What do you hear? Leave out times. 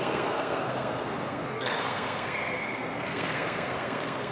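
Badminton play ringing around a large sports hall: sharp racket-on-shuttlecock hits from the courts, mixed with short high squeaks from players' shoes on the court mats.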